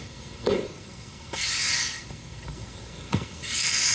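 Plastic suction tube of an oil vacuum pump rubbing and sliding against the oil fill neck of a Honda GCV160 lawn mower engine: two short hissing rubs, with a couple of sharp taps.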